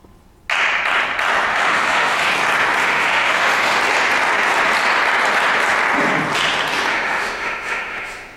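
Audience applauding. It starts suddenly about half a second in, holds steady, then dies away near the end.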